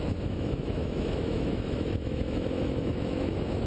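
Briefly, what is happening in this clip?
Motorcycle engine running at cruising speed, heavily overlaid by wind rush on a bike-mounted GoPro microphone, its pitch drifting gently with the throttle.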